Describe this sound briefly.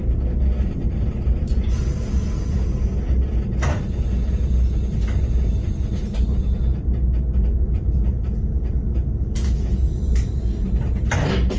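Steady low rumble of an RBDe 560 'Domino' electric multiple unit running on the line, heard from the driver's cab.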